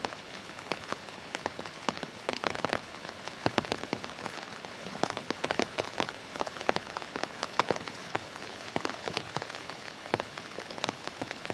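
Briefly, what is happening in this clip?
Heavy rain falling steadily: an even hiss with many sharp individual drop hits throughout.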